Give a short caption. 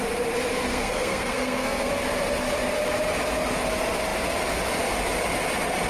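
CAF-built Madrid Metro series 5000 electric train pulling out of a station. A steady hum gives way to the whine of its traction motors, rising slowly in pitch as it gathers speed over the rumble of the wheels on the rails.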